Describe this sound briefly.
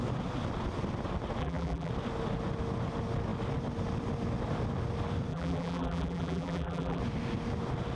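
Suzuki GSX-R1000 inline-four sport bike at high highway speed.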